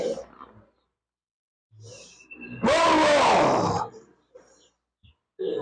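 A man in a trance letting out loud, animal-like roaring cries. One long cry with a bending, falling pitch fills the middle, and another begins near the end.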